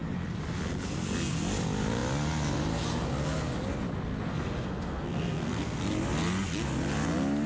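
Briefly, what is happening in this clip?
Motocross bike engine revving hard and easing off over and over as it is ridden round the track.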